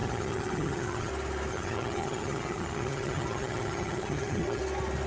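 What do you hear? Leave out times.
Boat engine running steadily underway, a constant mechanical drone with a few light knocks.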